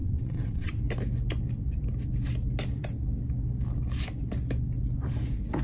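Pokémon trading cards handled in the hands, a stack squared and rearranged: scattered light clicks and soft rustles, with one sharper click about five and a half seconds in.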